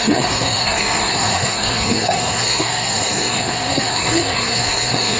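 Steady outdoor ambience: insects droning on a constant high note over an even wash of noise from the flooded creek, with a few faint ticks.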